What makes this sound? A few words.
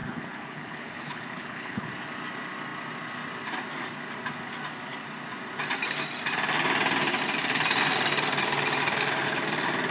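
jackhammer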